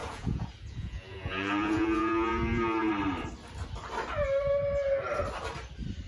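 Cattle mooing: a long, low moo about a second in, then a shorter, higher-pitched call about four seconds in.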